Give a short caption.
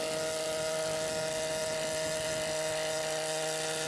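Helipse HE 300 unmanned helicopter in flight: its 121.6 cc two-stroke engine and rotors running steadily, a continuous pitched drone whose pitch shifts slightly now and then.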